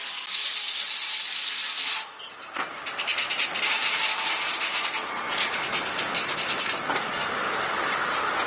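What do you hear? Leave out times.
A circular sawmill running.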